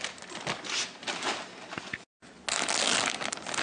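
Clear plastic bag crinkling as it is handled. The crinkling is fairly quiet at first, cuts out completely for a moment past halfway, then comes back in a louder burst near the end.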